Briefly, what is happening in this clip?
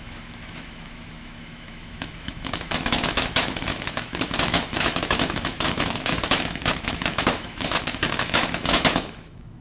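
Ground fountain firework spraying sparks with dense, rapid crackling pops. A loud spell of crackling opens, a quieter stretch of hiss and scattered crackle follows.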